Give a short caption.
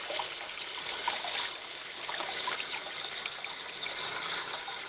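A 1999 Cisa toilet flushing and its tank refilling through an old float-ball ballcock valve.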